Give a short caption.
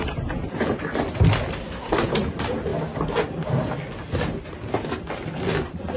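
Footsteps of footballers moving quickly on a hard indoor floor, a run of short knocks and taps, with brief scattered voices.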